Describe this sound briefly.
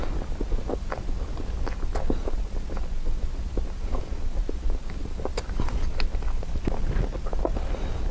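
Close-miked eating of soft swirl layer cake from a spoon, heard as scattered small wet mouth clicks and smacks with a steady low hum beneath.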